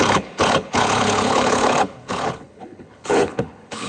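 Power drill running into a plywood sheet in short bursts, with one longer run of about a second.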